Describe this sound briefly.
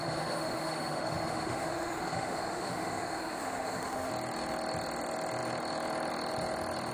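Vertical milling machine running steadily as a dovetail cutter mills a dovetail into a cast iron block, a constant mechanical whine holding several fixed tones.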